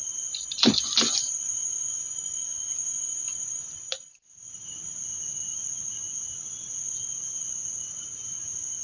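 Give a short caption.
Insect chorus: a continuous high-pitched buzzing whine of crickets or cicadas.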